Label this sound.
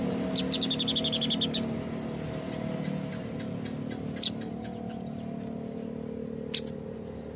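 babbler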